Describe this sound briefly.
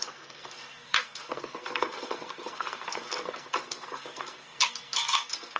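Allen key turning in the bolt sockets of an aluminium truss corner cube: a run of light metal clicks, ticks and rattles.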